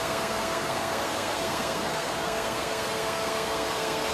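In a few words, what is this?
industrial machinery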